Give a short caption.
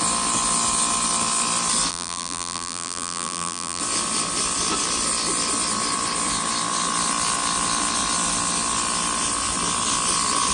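Airbrush spraying a spatter coat of thick paint.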